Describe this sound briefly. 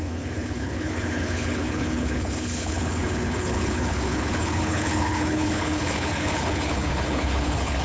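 Diesel freight trains on a main line.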